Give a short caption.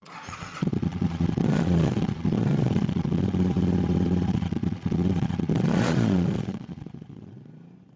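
A vehicle engine revving hard.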